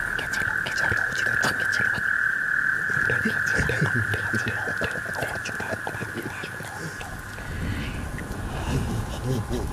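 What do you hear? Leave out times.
Eerie sound-design ambience.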